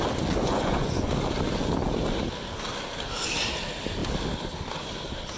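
Wind buffeting the microphone over the rumble of skateboard wheels rolling on asphalt. The noise eases about two seconds in.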